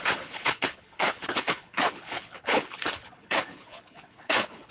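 Steel shovels scraping and slapping through wet concrete mix on bare ground as it is turned by hand, in a quick, uneven run of sharp scrapes and strikes.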